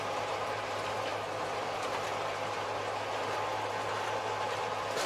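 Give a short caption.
Kubota tractor's diesel engine running steadily as it drives along a road, heard from inside the cab.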